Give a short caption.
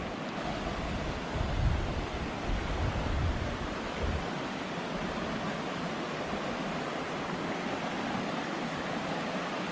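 A rocky forest creek running over small cascades and rapids.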